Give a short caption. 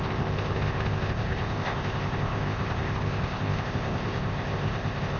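Powerscreen Chieftain 1700 mobile screening plant running steadily under load: its engine, vibrating screen and conveyors carrying mined sand and rock make a constant, loud mechanical noise with a steady low hum.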